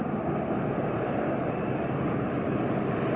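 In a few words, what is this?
propeller aircraft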